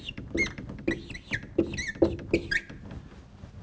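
Whiteboard marker squeaking on the board in a run of short, high-pitched strokes with small ticks as numbers are written, fading out about three seconds in.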